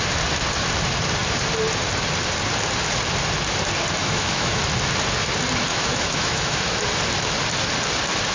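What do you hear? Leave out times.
Heavy rain falling steadily during a thunderstorm.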